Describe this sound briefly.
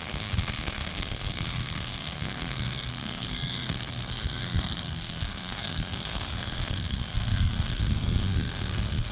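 MIG welder laying a long continuous bead with .030 wire on a low setting, the first pass that bridges a gap between the spring perch and the axle housing: a steady crackling hiss of the arc.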